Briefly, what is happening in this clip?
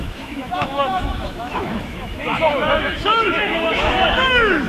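Voices shouting and calling to one another across a rugby league pitch during open play, overlapping in short bursts.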